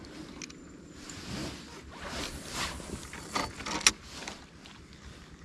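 Rustling and scraping of fishing gear being handled in a small inflatable boat, with a sharp click about four seconds in.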